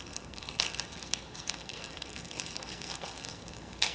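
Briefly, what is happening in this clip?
Packaging being handled: a cardboard box opened and a wrapper crinkled as a small UV nail lamp is unwrapped.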